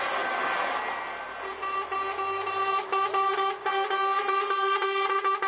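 Lorry air horn held on a long steady tone as trucks pass slowly, with a low engine rumble underneath; in the second half the tone is broken by short gaps.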